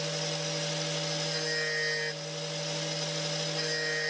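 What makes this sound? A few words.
angle grinder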